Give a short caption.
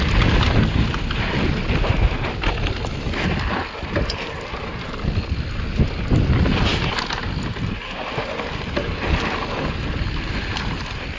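Wind buffeting the microphone over the tyres of a Mondraker Level R electric mountain bike rolling fast down a dirt trail. Short knocks and rattles from the bike over bumps come through the steady rumble, which swells and eases with speed.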